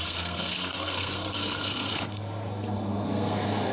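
Hoverboard hub motor running with a steady low hum, its tire scrubbing against asphalt.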